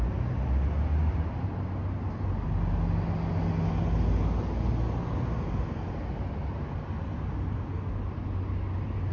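City street traffic: a steady low rumble of passing vehicles' engines and tyres, with one vehicle's engine loudest about three and a half seconds in.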